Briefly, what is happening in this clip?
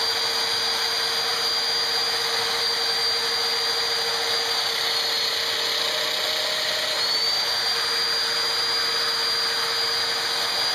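Festool Domino joiner running steadily as it plunges to cut loose-tenon mortises in a turned wooden leg.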